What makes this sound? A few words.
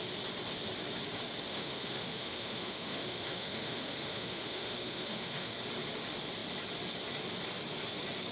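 spray gun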